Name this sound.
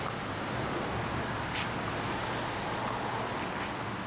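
traffic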